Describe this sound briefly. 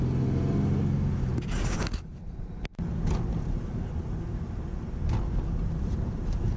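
Steady low rumble of a car driving, with road and engine noise heard from inside the cabin.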